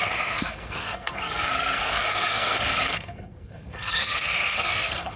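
WPL 1/10 Suzuki Carry RC truck's small electric drive motor and gearbox whining in three bursts of throttle, the rear-wheel-drive truck struggling for grip on snow. A sharp click about a second in.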